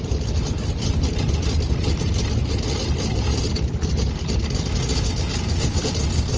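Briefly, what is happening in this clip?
Road traffic at an airport terminal curb: vehicles running and passing.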